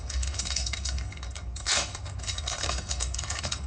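Pokémon trading cards being handled and slid through the hands: a quick, uneven patter of small card clicks and rustles, with one louder rustle about two seconds in.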